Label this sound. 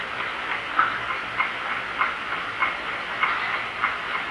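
chess clock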